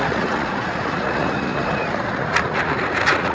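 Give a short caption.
Electric motor and propeller of an E-flite Carbon-Z RC float plane, heard from a camera mounted on the plane, running steadily as the plane slides across snow.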